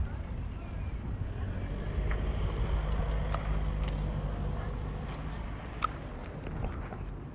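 Low rumble of a motor vehicle's engine, a steady hum that swells in the middle and fades toward the end, with a few faint clicks.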